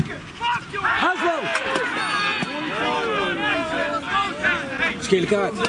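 Several men's voices shouting and cheering over one another outdoors, starting about half a second in: footballers celebrating a goal.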